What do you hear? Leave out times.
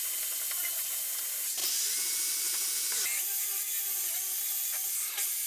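Electric drill spinning a small wire brush attachment against the steel screw thread and T-handle of a bench vice, stripping rust back to bare metal. A high hiss from the bristles sits over the drill motor's steady whine, which changes pitch suddenly at several points.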